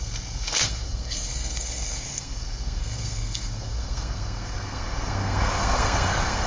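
A sharp click about half a second in, then the Magnavox CDB582 CD player's tray mechanism, freshly oiled after sticking on eject, drawing the loaded disc tray in with two short motor runs. A whir swells in the second half as the player takes up the disc.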